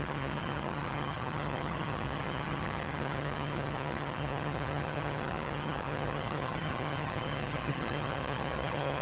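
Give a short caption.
Boeing 777-200F's GE90 turbofan engines running on the runway: a steady jet rumble and hiss.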